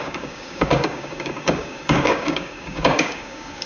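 Handling noise: a few irregular sharp clicks and knocks as a hold-down clamp and the workpiece are worked by hand on a CNC router's spoilboard, the loudest near the end.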